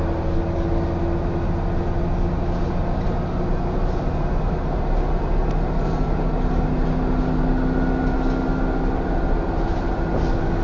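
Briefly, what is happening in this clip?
Replacement engine of a 2007 ADL Enviro 400 double-decker bus, heard from inside on the upper deck. It pulls away and accelerates through the gears.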